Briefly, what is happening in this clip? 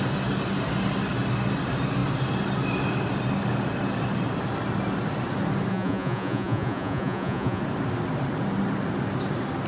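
An R142 subway train pulls into an underground station and comes to a stop.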